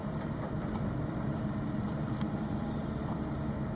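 Fendt tractor's diesel engine running steadily at an even, low speed while hitched to a loaded timber trailer.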